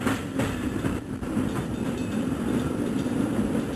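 Sampled sound of a subway train, a steady low rumble with a few clacks in the first second or so.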